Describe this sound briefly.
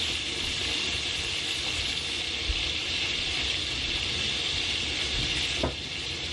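Sliced smoked sausage sizzling steadily in a cast-iron skillet as it browns and renders its fat, over a low rumble.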